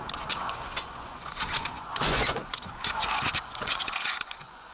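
Car collision heard from inside the car: steady road noise with a string of knocks and rattles, and a loud half-second crash about two seconds in, followed by more clattering.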